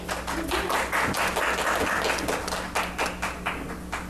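Audience applauding, with the separate hand claps distinct.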